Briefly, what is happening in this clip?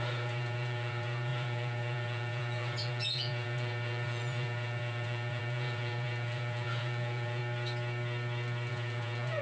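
Steady low electrical mains hum with many overtones, with a few faint, brief gliding high sounds now and then.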